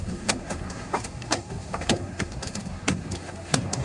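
Sharp, irregular clicks, about two a second, over the steady low hum of a sportfishing boat's engine.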